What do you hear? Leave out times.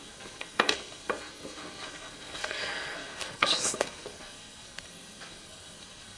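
A printed paper cutout being handled and pressed together by hand: soft rustling and sliding of paper with a few sharp clicks.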